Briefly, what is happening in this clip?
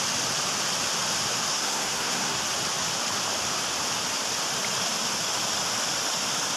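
Water rushing and splashing in a small river or stream, a loud, steady hiss of running water.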